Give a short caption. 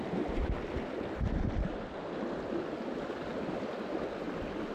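Shallow river rushing steadily over a stony riffle.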